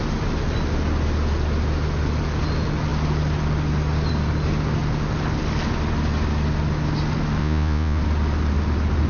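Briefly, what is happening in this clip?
Heavy rain falling steadily on a road, with a steady low engine hum underneath.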